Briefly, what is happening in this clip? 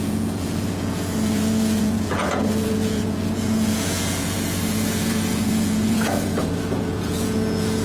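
Hitachi excavator's diesel engine running steadily, with an extra hum that comes and goes as the arm and bucket work.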